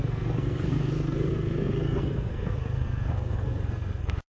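Motorcycle engine running steadily on the move, heard from on board the bike as a low rumble. The sound cuts out completely for a moment near the end.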